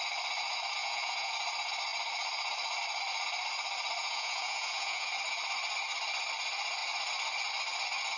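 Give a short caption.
Jensen 20G toy steam engine running steadily at speed: an even, continuous steam hiss with a high whine through it and no change in pace.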